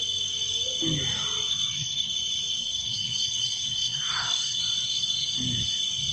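Night chorus of crickets: a steady, unbroken high trilling at several pitches at once. A few faint, soft low sounds come and go beneath it.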